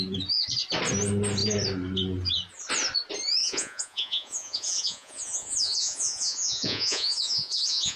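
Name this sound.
white-eye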